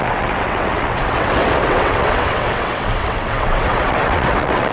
Checheng Township, Pingtung County - at the beach
at the beach, Sound of the waves
Zoom H2n MS+XY
Checheng Township, Pingtung County, Taiwan, April 2018